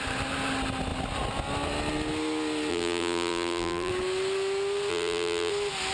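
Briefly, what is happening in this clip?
Motorcycle engine heard from onboard with heavy wind rush.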